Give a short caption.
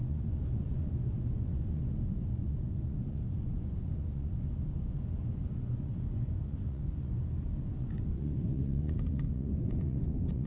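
Steady low rumble of a jet airliner's engines and rushing air, heard from inside the passenger cabin during the climb just after takeoff, with a few faint clicks.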